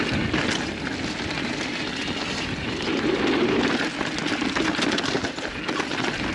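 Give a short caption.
Orbea Occam mountain bike descending a rocky, leaf-strewn singletrack: a steady rush of tyre roll with frequent knocks and rattles as the wheels and chain hit rock.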